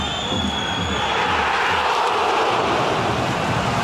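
Football stadium crowd, with a high steady whistle in the first second, swelling into a loud cheer from about one and a half seconds in as the home side scores.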